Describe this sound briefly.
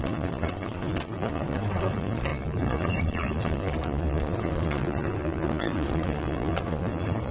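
Komatsu PC220 hydraulic excavator's diesel engine running at a steady speed as the boom and arm are worked, a constant hum.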